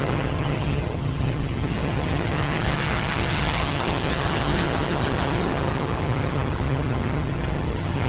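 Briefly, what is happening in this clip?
Ocean surf breaking and washing up a sandy beach.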